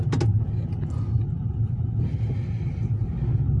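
Inside a moving car: a steady low engine and road rumble as the vehicle rolls along slowly, with a few light clicks in the first second.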